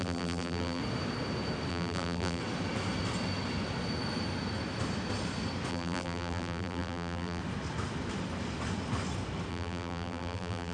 Poznan, city limits - freight train
a passing freight train.